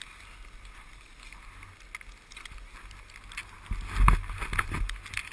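Skis sliding and scraping over packed snow, with wind rumbling on the microphone. A short run of louder scrapes and knocks comes about four seconds in.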